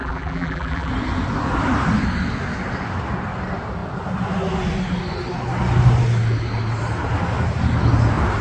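Road traffic: a steady low rumble of passing cars, with one vehicle's engine hum growing to its loudest about six seconds in.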